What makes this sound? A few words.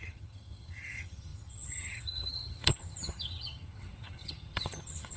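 chicken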